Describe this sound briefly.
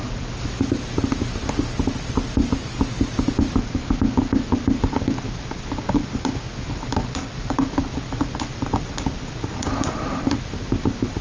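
Fingernails tapping and scratching on a plastic snorkel tube and dive mask in quick, irregular clicks.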